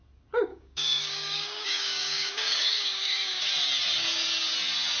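Angle grinder cutting through the sheet-metal body of a portable gas stove. It starts about a second in and runs steadily as a motor whine over a harsh grinding hiss, dipping briefly just before the end.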